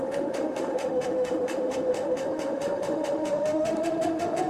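Electric sewing machine stitching steadily through pieced quilt fabric: a motor hum with the needle's rapid, even ticking. The motor's pitch rises slightly near the end as it speeds up.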